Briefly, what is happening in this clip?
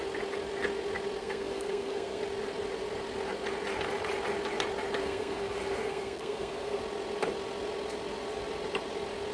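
Steady machine hum from a lathe standing with its spindle stopped, with light metallic clicks and taps as steel parts are handled and set between the centres.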